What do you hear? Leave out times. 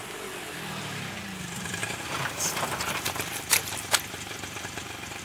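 Heavy vehicle pulling away, its motor tone climbing in steps and swelling into a loud rushing noise that slowly fades. Later another vehicle approaches.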